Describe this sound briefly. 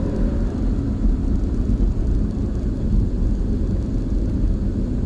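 Car engine heard from inside the cabin, idling steadily while stopped.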